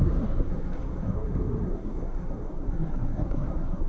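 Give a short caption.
Transit bus's Cummins ISC six-cylinder diesel engine heard inside the cabin while the bus drives. The engine tone rises several times as it pulls through the gears of the Allison automatic transmission.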